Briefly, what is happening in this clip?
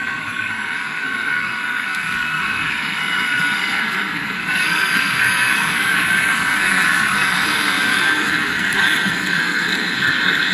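N scale model freight train with diesel locomotives running past on the track.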